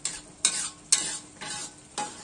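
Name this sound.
spatula in wok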